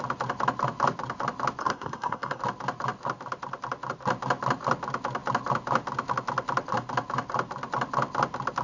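Homemade Stirling engine, converted from a fan Stirling engine with butter-bucket-lid flywheels, running on stored heat with the alcohol flame out. Its crank and piston clatter in a fast, even run of clicks, several a second.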